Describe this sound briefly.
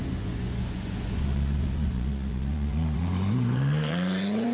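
Koenigsegg Jesko Absolut's twin-turbo 5.0-litre V8 running at a low, steady idle.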